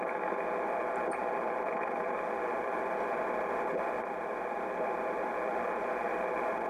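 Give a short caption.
SBE SB-36 HF transceiver's receiver tuned across the 40-metre band, its speaker giving steady band hiss with whistling tones that glide up and down as the dial passes stations.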